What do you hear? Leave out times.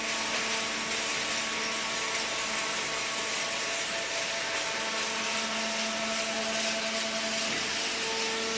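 Cardboard baling machinery running steadily: a continuous machine hum with a few steady tones over a noisy rush, from the baler's motor-driven hydraulic unit and conveyor.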